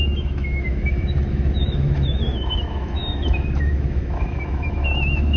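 Moskvich 407's four-cylinder engine running under load as the car struggles stuck in snow, over a wavering high-pitched whistle that shifts up and down in pitch.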